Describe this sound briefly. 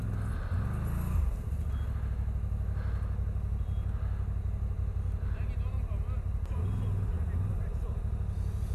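CF Moto 1000 ATV's V-twin engine running at low throttle as the quad crawls through a deep, narrow gully.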